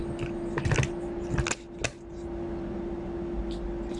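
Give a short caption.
Scattered clicks and light clatter of a small circuit board, its wires and metal chassis parts being handled inside an open stereo receiver.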